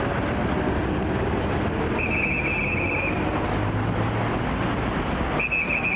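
Two shrill, trilling whistle blasts of about a second each, a few seconds apart, used to signal passing cars on at a pedestrian crossing, over steady road traffic noise.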